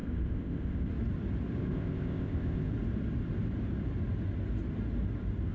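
Steady low rumble and roar inside the cabin of a Boeing 737-700 on its landing rollout, with the ground spoilers raised: engine noise mixed with the wheels running along the runway.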